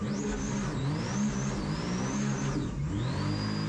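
Supercharged mini jet boat engine running hard, its revs dipping and climbing again about three times, with a high whine that rises and falls with the revs. A rush of water and wind runs underneath.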